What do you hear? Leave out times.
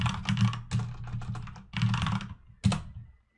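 Typing on a computer keyboard: several quick bursts of keystrokes with short pauses between them.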